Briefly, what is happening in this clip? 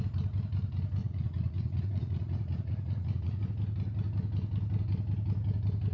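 Harley-Davidson Road King's V-twin engine idling steadily with an even, fast-pulsing exhaust note.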